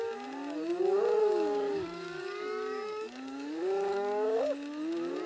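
Spotted hyenas calling over one another: many overlapping calls that slide up and down in pitch, with one rising steeply about four and a half seconds in.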